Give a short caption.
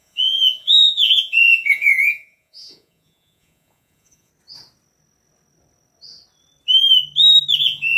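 Oriental magpie-robin (kacer) singing.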